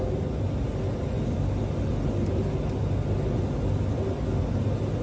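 A steady low rumble, with a couple of faint clicks as the plastic cable gland is worked into the fan housing about two and a half and three seconds in.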